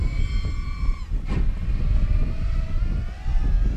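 FPV racing quadcopter's electric motors whining, their pitch holding steady and then wavering up and down with throttle, over a heavy wind rumble. A brief sharp click about one and a half seconds in.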